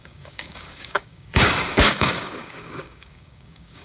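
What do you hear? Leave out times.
Shotguns fired at driven partridges.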